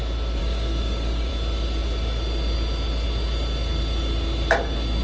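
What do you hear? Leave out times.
Steady drone of the rollback tow truck's engine running.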